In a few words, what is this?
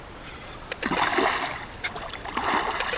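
fish splashing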